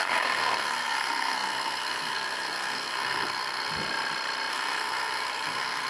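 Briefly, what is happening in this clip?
Small kit-built DC electric motor started with a flick of the rotor and running steadily.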